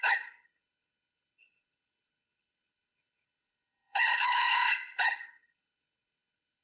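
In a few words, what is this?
junglefowl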